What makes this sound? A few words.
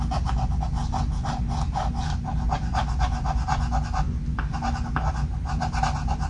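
chalk pencil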